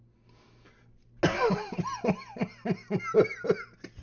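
A man bursting into hard laughter about one and a half seconds in: a quick run of loud 'ha' bursts, about three or four a second, each dropping in pitch.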